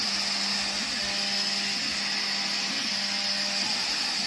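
Vzbot CoreXY 3D printer printing, with a steady fan whir and the stepper motors' low tone rising and falling about once a second as the print head travels round the box's walls.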